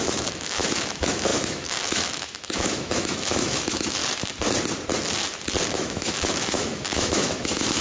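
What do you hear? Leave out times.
Fireworks going off overhead at close range, in a dense, nearly unbroken barrage of pops, bangs and crackles.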